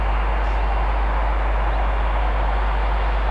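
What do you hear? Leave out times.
A steady, loud rumbling noise that does not change or break.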